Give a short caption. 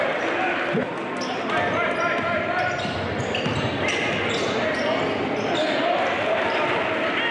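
Live gym sound of a basketball game: a ball dribbled on the hardwood court amid crowd chatter in a large echoing hall, with short high sneaker squeaks scattered throughout.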